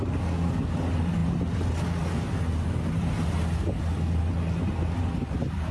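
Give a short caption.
A boat motor running steadily at speed, with a low, even hum, together with wind noise on the microphone and the rush of water and waves.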